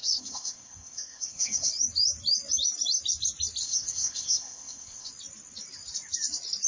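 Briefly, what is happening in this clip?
Sunbird singing: rapid, high-pitched twittering chips in three long bursts, each separated by a brief quieter pause.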